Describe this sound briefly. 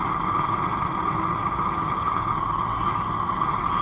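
Homemade propane burner running with a steady, even rushing noise under a saucepan of heating sodium silicate.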